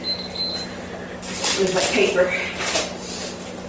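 A woman's voice, briefly, from about one and a half seconds in until about three seconds, over a steady low hum.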